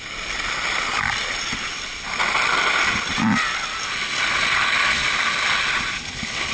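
Skis sliding and scraping over packed snow, a hissing noise that swells and fades in waves. A sharp thump about three seconds in is the loudest sound, with a smaller knock about a second in.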